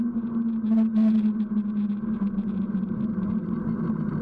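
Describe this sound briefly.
Steady road noise from a fat-tyre tandem bicycle rolling along asphalt.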